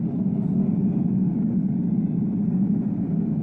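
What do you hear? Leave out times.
Homemade blown forge running: its electric blower and burner flame make a steady, even rushing noise that stays low in pitch and does not change.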